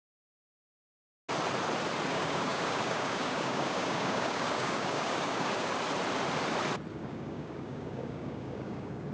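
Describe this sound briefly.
Water rushing and splashing along a sailboat's hull and wake as it moves through calm water, with some wind on the microphone.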